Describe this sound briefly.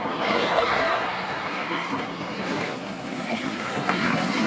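Rally cars on a tarmac special stage, passing one after another at full throttle.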